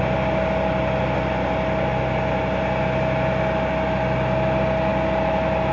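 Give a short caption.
Mobile crane's diesel engine running steadily under load, with a steady high whine over the low engine hum.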